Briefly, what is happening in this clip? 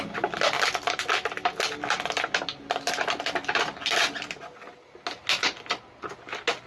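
Rapid, irregular plastic clicking and clattering as a Star Wars Black Series action figure and its plastic packaging tray are handled.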